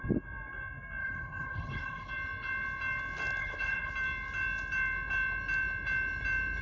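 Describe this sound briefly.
Railroad crossing warning bell dinging rapidly and steadily as the crossing's red lights flash.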